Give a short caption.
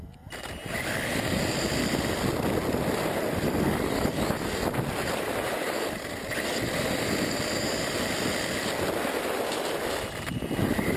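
Small remote-controlled truck carrying the microphone, driving fast over asphalt: a loud, steady rumble of its wheels on the road, easing briefly a few times.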